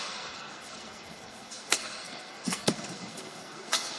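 Badminton rackets striking the shuttlecock in a rally: a sharp crack at the start, the loudest, likely the serve, then further hits spaced about a second apart through the middle, over a quiet hall.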